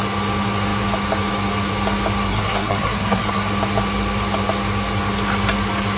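Steady low hum, with a faint higher tone above it, and a scattered run of faint short blips as the keys of a Foxwell BT-780 battery analyzer are pressed.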